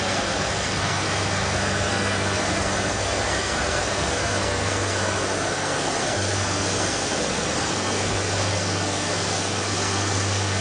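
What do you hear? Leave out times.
Kubota DC70H combine harvester's diesel engine running steadily with a deep drone, as the machine is driven up onto a flatbed truck.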